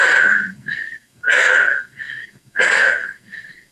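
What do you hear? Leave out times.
A woman breathing hard in rhythm with push-ups.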